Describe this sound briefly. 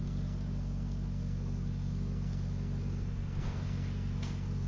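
Narrowboat's diesel engine running.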